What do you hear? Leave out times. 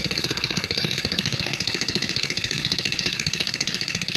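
A small engine running steadily at idle.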